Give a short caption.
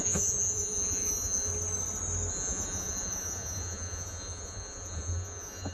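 Bilevel commuter rail coaches rolling past, wheels clacking over rail joints and flanges squealing in high thin tones, the sound slowly fading as the train moves away.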